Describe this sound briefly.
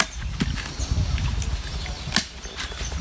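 A blade chopping into a coconut.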